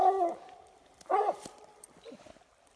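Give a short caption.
English coonhound baying treed.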